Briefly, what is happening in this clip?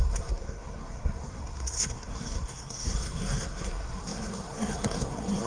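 Husqvarna Automower 430XH robotic lawn mower running on grass: a steady whine of several tones from its electric motors.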